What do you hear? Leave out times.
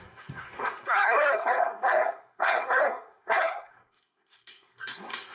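Small dog barking in protest as its blanket is taken away.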